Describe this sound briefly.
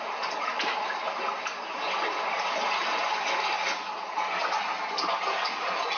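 Steady rushing, bubbling water sound from a television playing an underwater fish video.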